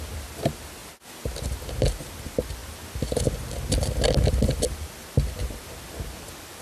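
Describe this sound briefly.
Hands working a towel and a Phillips screwdriver on the plastic cover of a Suzuki Burgman 400's handlebar brake-fluid reservoir: irregular clicks and knocks over a low rumble.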